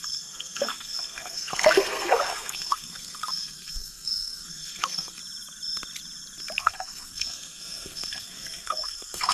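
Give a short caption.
Water splashing and trickling in shallow river water.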